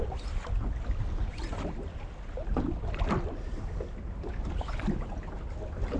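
Wind buffeting the microphone over the sound of open sea around a small boat, a steady low rumble with no engine note. A few short clicks and knocks stand out, about half a second, a second and a half, and two and a half seconds in.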